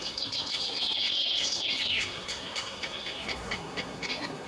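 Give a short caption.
Great spotted woodpecker nestlings begging in their tree-hole nest.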